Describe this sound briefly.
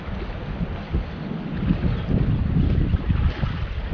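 Wind buffeting the microphone in uneven gusts: a loud, low rumbling that rises and falls, with occasional short knocks.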